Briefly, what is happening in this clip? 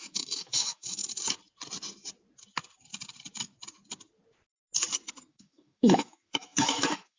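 Scissors cutting a small circle out of yellow chart paper: many short, irregular snips with paper rustling, in clusters with brief pauses.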